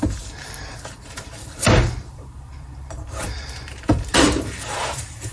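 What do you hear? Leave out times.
Kitchen knife being forced through a tough raw butternut squash on a plastic cutting board: irregular knocks and thunks as the knife and squash strike the board.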